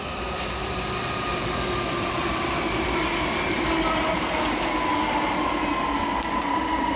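DB Class 422 electric multiple unit running past at close range, its electric drive whine falling slowly in pitch over the rumble of the wheels on the rails, with a few sharp clicks near the end.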